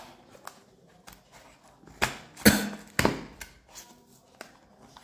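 Cardboard retail box being opened by hand: scattered scrapes, taps and rustles of the flaps and inner tray, with a few louder knocks about two to three seconds in.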